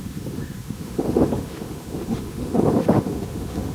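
Wind blowing across the microphone on an open shore, a low rumble that swells twice, about a second in and again near three seconds.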